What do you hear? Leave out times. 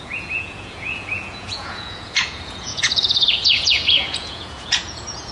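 Songbirds singing.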